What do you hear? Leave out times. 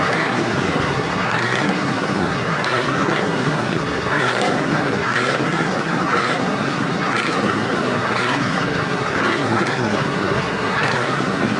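A truck engine pulling away and fading.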